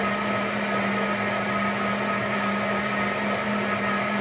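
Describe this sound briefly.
High-speed countertop blender running at a steady speed on its timed hot program, blending carrot and beetroot in hot broth into a smooth juice. Constant motor hum with an even pitch.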